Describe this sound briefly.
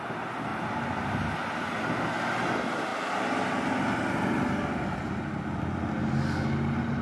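1970 Dodge Coronet Super Bee's 440 Six Pack V8 idling steadily with a deep, even exhaust note.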